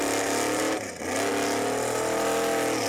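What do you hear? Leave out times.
A lifted mud truck's engine revving hard at high rpm as it churns through deep mud, its pitch repeatedly sagging under load and climbing again, with brief drops where the throttle lifts.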